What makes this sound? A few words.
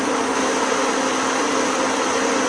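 hair dryer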